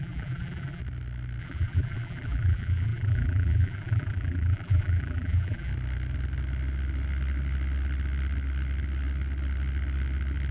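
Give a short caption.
MTD two-stage snow blower's 5 hp engine running steadily under load while it clears snow.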